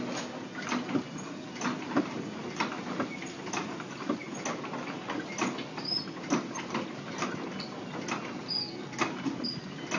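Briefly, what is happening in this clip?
Potter's kick wheel spinning, its mechanism giving a steady low rumble with many irregular clicks and ticks. A wet sponge wipes the turning wheel head and splash pan, with short faint squeaks.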